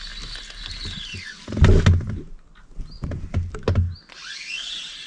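Spinning feeder reel being wound, its gear whine sliding down in pitch as the winding slows about one and a half seconds in. Several dull knocks from handling the rod and gear follow, then the reel whine rises and falls again near the end.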